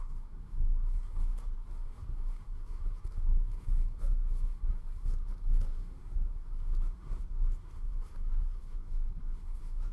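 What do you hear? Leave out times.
Sheets of paper being handled and rustled close to the microphone, in irregular soft scratches and rustles over a steady low electrical hum.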